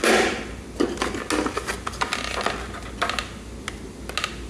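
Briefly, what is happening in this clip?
Hard plastic toy guitar being handled and turned over.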